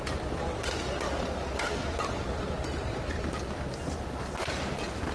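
Badminton rackets striking a shuttlecock in a fast doubles rally: sharp, irregular clicks roughly every half second, the loudest about four seconds in.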